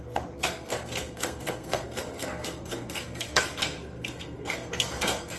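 A tarot deck shuffled by hand: a quick, irregular run of card clicks and snaps, about three or four a second.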